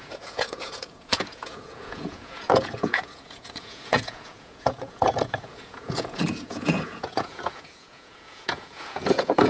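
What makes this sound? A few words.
firewood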